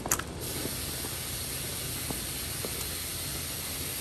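Pot of pork trotters and ears at a hard boil: a steady hiss of bubbling water and steam, after about 22 minutes of simmering. A short clack near the start and a few faint taps come from chopsticks in the pot.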